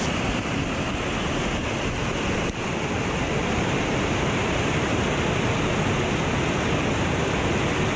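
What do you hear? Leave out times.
Steady loud rush of water from a mountain stream, an even hiss with no breaks.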